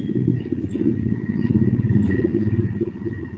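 A low rumble that swells up, is loudest about halfway through and dies away near the end.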